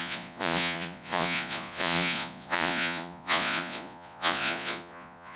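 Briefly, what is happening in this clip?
Ratchet load binder being cranked to tighten a chain, its pawl clicking with each swing of the handle.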